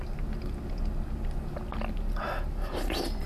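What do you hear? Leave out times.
A person eating chilled grape fruit jelly: wet chewing in several short bursts.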